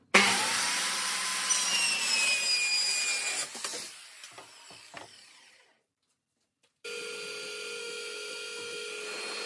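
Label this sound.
circular saw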